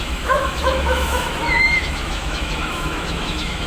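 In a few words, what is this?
dog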